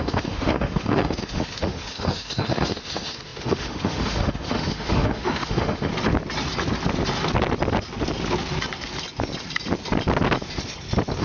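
Wind buffeting the microphone over a rough, continuous clatter of irregular knocks and bumps on a working fishing boat's deck.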